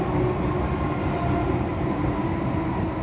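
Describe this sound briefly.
MTR M-Train heard from inside the car as it slows into a station: a rolling rumble of wheels on rail under a motor whine that falls slowly in pitch as the train brakes.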